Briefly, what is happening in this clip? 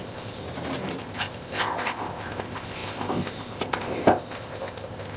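Barn stall sounds: scattered knocks, clicks and rustles over a steady low hum.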